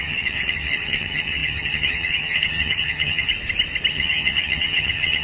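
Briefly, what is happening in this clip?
Insects calling: a rapid pulsing trill and a steady high-pitched whine.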